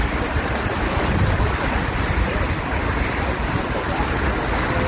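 Jet aircraft noise at an airport: a steady, even roar, with wind buffeting the microphone in the low end.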